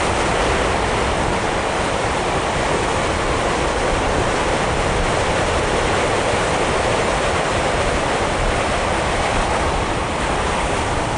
和平里, Chenggong Township - Sound of the waves
Sound of the waves, on the rocky shore, Very hot weather
Zoom H2n MS+ XY
Chenggong Township, Taitung County, Taiwan, 6 September